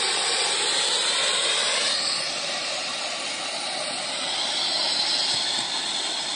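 A ground fountain firework (flower pot, the 'H2O Red Falls') sprays sparks with a loud, steady hiss. It dies away over the last second or so as the fountain burns out.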